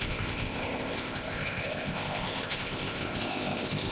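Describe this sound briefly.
Model railbus, a Dapol railbus kit running on a Lima Plymouth diesel shunter chassis, running along the track with the steady whir of its small electric motor. The noise swells and eases a little as it goes.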